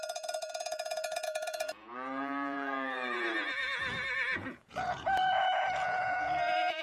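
A cowbell clanking rapidly for about two seconds. Then cattle mooing: a low moo that rises and falls in pitch, and after a short gap a higher, wavering call that is held for about two seconds.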